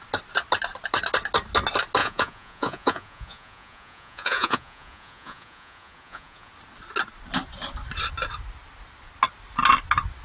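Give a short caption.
Metal utensils and a lid clinking and scraping against metal camping pots as food is dished up.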